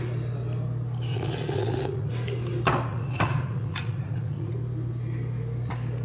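A steady low hum with rubbing noises and a few sharp clicks about two and a half, three and three and a half seconds in: utensils against a bowl at a meal.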